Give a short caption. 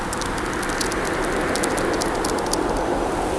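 Wind blowing: a steady rushing noise.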